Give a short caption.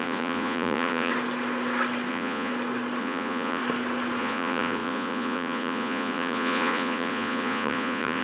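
Chicken adobo sizzling and simmering in its sauce in a nonstick wok, with a wooden spatula clicking and scraping against the pan every so often as the pieces are stirred. A steady hum sits under it.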